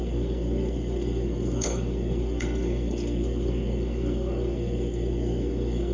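A metal fork working food on a plate, with one sharp clink on the plate about one and a half seconds in and a lighter tap a little later, over a steady low hum.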